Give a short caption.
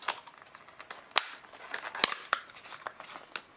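A thin clear plastic clamshell lid being pried off a black plastic sweets tray and the tray handled.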